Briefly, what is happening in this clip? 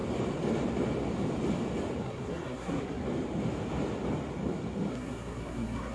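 Toei Mita Line 6500-series electric train running past the platform, a steady rumble of wheels on rail.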